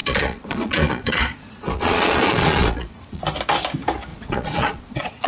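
Clicks and knocks from hands working the vise and pivot lever of a Vevor portable metal-cutting bandsaw's base, setting it to a 45-degree angle. About two seconds in there is a scraping rub of about a second. The saw is not running.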